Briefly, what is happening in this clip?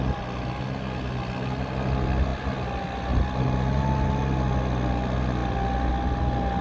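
Kubota M9540 tractor's four-cylinder diesel engine running steadily, with a wavering whine over it, growing slightly louder.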